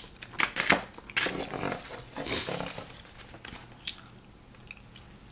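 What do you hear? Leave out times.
Close-miked chewing of people eating curry with rice, with scattered short clicks and smacks from mouths and spoons.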